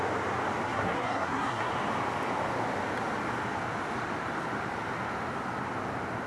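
Jet engine noise of a Boeing 757 on final approach, a steady broad roar that fades slightly as the plane flies away.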